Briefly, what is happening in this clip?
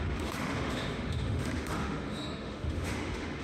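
Squash ball being struck by rackets and hitting the walls of a glass squash court during a rally.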